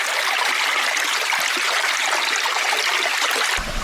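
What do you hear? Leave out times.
Steady rush of running water.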